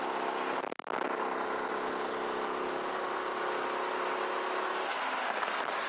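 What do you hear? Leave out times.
Norwood HD36 portable bandsaw mill running steadily under load as its band blade saws through an elm log.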